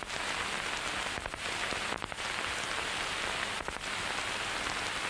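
Steady hiss of an old film print's soundtrack, broken by four quick groups of about three sharp clicks each, spaced roughly a second apart.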